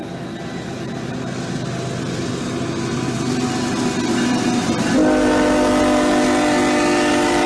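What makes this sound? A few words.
train horn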